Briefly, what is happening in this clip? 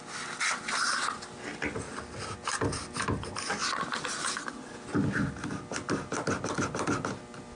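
Cheap one-handed bar clamps being ratcheted and fitted onto a wooden strip in a window frame: a run of quick clicks and scrapes.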